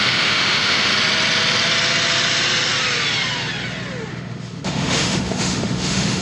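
Electric recovery winch motor running, its pitch falling slowly as it winds down and fades about three and a half seconds in. Then wind and grass brush against the microphone as it is carried low along the tow strap.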